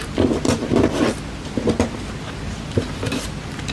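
Paper offcut strips and scraps being gathered up by hand off a cutting mat: faint rustling with a few light clicks and taps, mostly in the first half.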